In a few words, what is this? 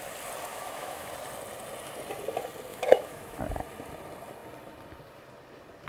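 pouring broth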